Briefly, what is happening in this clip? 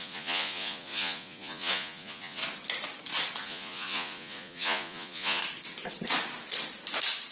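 Blue plastic dustpan stuck on a toddler's foot, clattering and scraping on a tiled floor with his steps.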